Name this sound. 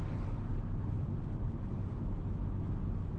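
car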